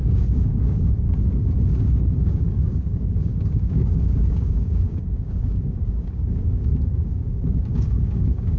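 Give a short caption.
Steady low rumble of a car driving, heard inside the cabin: engine and tyre road noise, with a few faint ticks.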